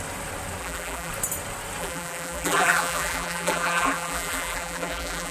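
Chicken curry sizzling in its own separated oil in a nonstick pan. From about three seconds in, a metal spatula scrapes and stirs it in three strokes. The oil has separated from the masala, the sign that the curry is nearly done.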